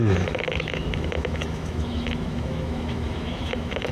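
Realistic solid-state AM/FM pocket radio being tuned on FM: static with a falling tone at the start, faint hum and scattered small clicks from the set being handled. It plays at low volume, a symptom usually, but not always, of dried-out electrolytic capacitors.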